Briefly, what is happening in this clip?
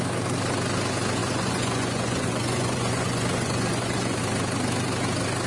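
Farm tractor engine running steadily with a low, even drone and clatter while the tractor drives across a field.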